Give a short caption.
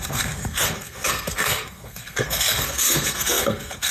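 Husky licking and lapping food from a foam bowl: a fast, irregular run of wet tongue smacks and clicks, with the light bowl knocking and sliding as it is pushed along the floor.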